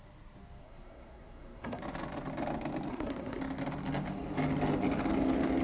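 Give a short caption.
A Lima OO gauge class 52 Western model diesel locomotive and its coaches running along the track.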